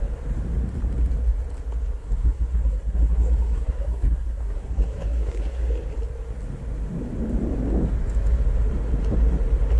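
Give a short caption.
Steady low rumble of wind on the microphone and the Backfire Ranger X2 electric all-terrain skateboard's wheels rolling at speed, with a faint steady hum.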